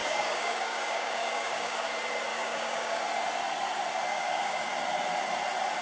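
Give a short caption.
Hand-held blow dryer running steadily, a rush of air with a faint steady whine, spreading wet acrylic paint across a canvas.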